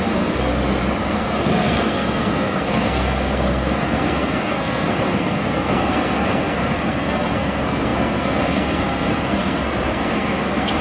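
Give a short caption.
Komatsu hydraulic excavator's diesel engine running under load as it works, a steady mechanical din with a low rumble that rises and falls, mixed with road traffic.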